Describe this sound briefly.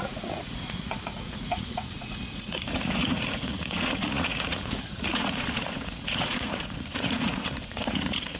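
A pot of snails boiling over a wood fire, with the fire crackling and a steady hiss. In the later part a wooden paddle stirs the pot, making a run of short knocks and clacks.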